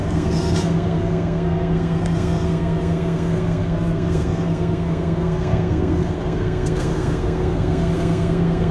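Mercedes-Benz Citaro C2 Hybrid city bus standing still and running, a steady, even hum.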